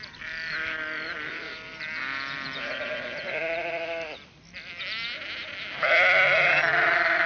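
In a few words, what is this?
sheep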